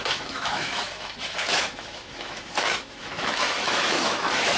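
Packaging wrap crinkling and rustling in repeated surges as a rolled silicone mat is unwrapped and unrolled by hand.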